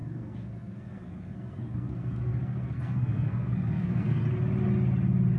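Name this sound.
engine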